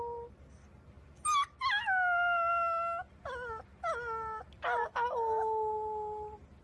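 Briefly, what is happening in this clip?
Golden retriever puppy howling.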